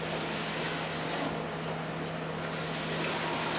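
A hand screwdriver driving a screw through an aluminium rail into an MDF frame, scraping as it turns, over a steady low hum, with a small knock about one and a half seconds in and a louder one near the end.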